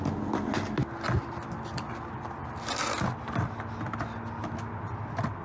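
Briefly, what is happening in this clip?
Skateboard clattering on concrete and a plastic grind ramp.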